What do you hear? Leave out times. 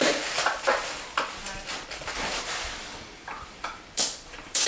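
Irregular light clicks and rustles of hands fitting small plastic washers onto toilet flange T-bolts (closet bolts).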